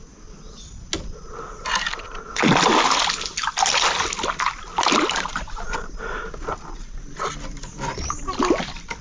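Irregular splashing and sloshing of water, strongest about two and a half and three and a half seconds in, as a hooked peacock bass (tucunaré) is fought and handled at the surface beside a fishing kayak.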